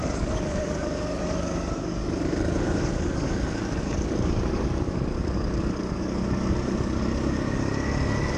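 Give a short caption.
Go-kart engine running at speed, heard from the driver's seat, its pitch rising and falling a few times with the throttle.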